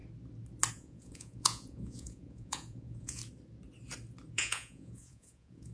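Green slime being pulled out of its plastic tub and stretched by hand, giving irregular sharp sticky clicks and pops, loudest about a second and one and a half seconds in, over a faint low hum.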